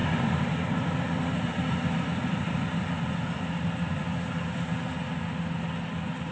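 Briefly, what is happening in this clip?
Yanmar rice combine harvester's diesel engine running steadily as the machine harvests, growing gradually fainter as it moves away.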